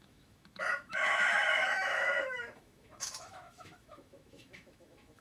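A cock bird crowing close by, one short note and then a long, harsh call that falls away at the end. A brief rustle follows.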